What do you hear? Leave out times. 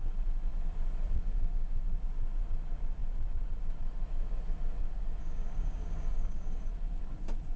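Mercedes-Benz Unimog's diesel engine and drivetrain rumbling steadily inside the cab as the truck drives slowly over rough ground.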